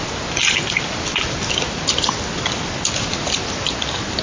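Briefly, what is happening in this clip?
White-tailed deer stepping across loose flat creek-bed stones.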